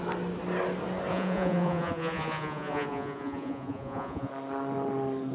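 Edge 540 aerobatic plane's six-cylinder piston engine and propeller running at high power as it pulls up into a vertical climb. Its tone slides steadily down in pitch from about one and a half seconds in.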